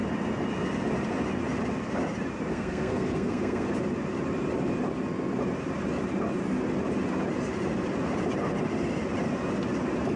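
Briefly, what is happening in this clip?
Kintetsu 1233 series electric train running along the track, heard from the front of the train: a steady rumble of wheels on rail with clickety-clack over the rail joints.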